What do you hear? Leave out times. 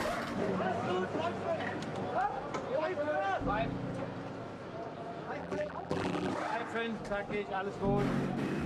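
A Porsche 911 GT race car's engine falling in pitch as it slows into the pits with a failed tyre.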